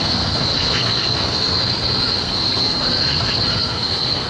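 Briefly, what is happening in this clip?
Taiwan blue magpies giving short, harsh calls again and again, over a steady high, pulsing buzz.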